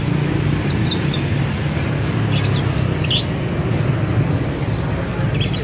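Caged songbirds chirping in short high bursts: a brief chirp about a second in, a cluster in the middle and another near the end, over a steady low rumble of motor traffic.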